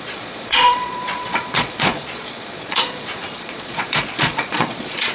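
1968 Commodore 2200 portable manual typewriter's mechanism giving scattered, irregular clicks and clacks as its keys and levers are pressed, with a short metallic ring after the loudest clack about half a second in.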